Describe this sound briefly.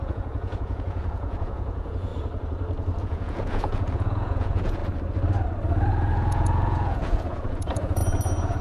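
Small motorcycle engine running steadily, with a few sharp knocks.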